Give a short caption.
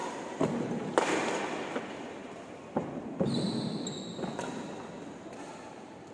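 Badminton rackets striking a shuttlecock in a doubles rally, sharp hits echoing in a large hall, about five in quick succession.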